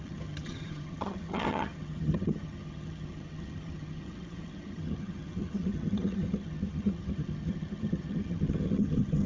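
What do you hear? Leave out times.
Hand-turned small screwdriver taking screws out of a cover on an RC rock crawler chassis, with a low, irregular rumbling from hands and arms working right against the microphone and a scatter of small clicks.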